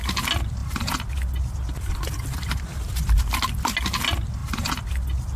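Slow-cooked tanjia meat sliding out of an upturned clay tanjia pot onto a ceramic plate: wet squelches and a few short knocks and clicks, with a low thump about three seconds in.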